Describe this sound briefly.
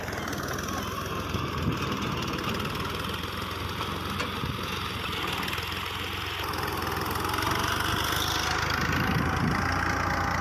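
Farm tractor engine running steadily under load as it pulls a tine cultivator through cotton rows to weed them.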